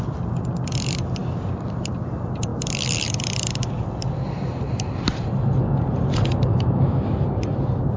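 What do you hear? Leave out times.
Spinning reel being cranked in short spells and clicks of the reel as a hooked trout is played, over a steady low rumble.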